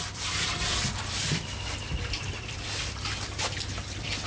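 Tap water running and splashing over an earthenware water pot as it is scoured by hand, with light rubbing and a few small knocks.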